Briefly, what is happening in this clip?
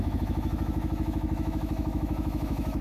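Engine-driven homemade table saw with a large circular blade ripping an acacia log lengthwise. The engine runs steadily throughout, and the high hiss of the blade biting into the wood comes and goes in several long spells as the log is pushed through.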